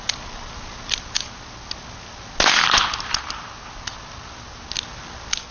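A single shot from a Beretta 21A .22 LR pistol about two and a half seconds in, with a short echo. Several lighter sharp clicks come before and after it.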